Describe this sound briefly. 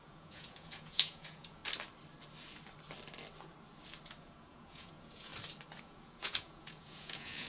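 Rustling of shirt fabric and a paper pattern being handled on a table, with scattered soft clicks and taps as pins are set to mark a bust dart.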